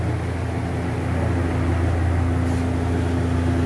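Steady, loud low hum of running workshop machinery, with a faint steady tone above it that stops shortly after the end.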